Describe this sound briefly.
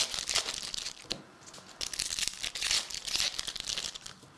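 Foil trading-card pack wrappers being torn open and crinkled by hand, in several bursts of crackling with short pauses between.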